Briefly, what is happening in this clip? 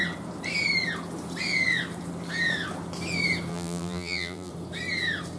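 A newly fledged Humboldt penguin chick calling over and over.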